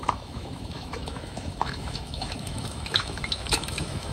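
Sel roti batter frying in hot oil in a wok over a wood fire: faint, irregular crackling and popping, a few small pops a second over a low hiss.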